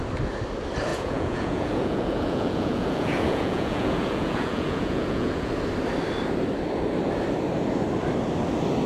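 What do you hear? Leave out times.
Steady wind buffeting the microphone mixed with surf washing on a beach, with a few faint short squeaks or clicks now and then.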